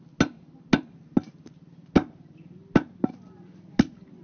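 A heavy cleaver chopping raw lamb on a wooden chopping block: about eight sharp, unevenly spaced strikes of the blade through the meat into the wood.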